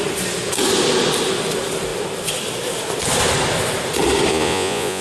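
Thrown aikido partners landing in break-falls on the tatami mats: three heavy thuds and slaps, one about half a second in and two close together near the end, each echoing in the large hall.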